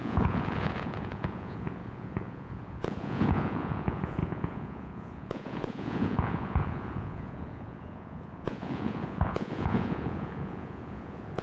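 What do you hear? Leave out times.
Fireworks display.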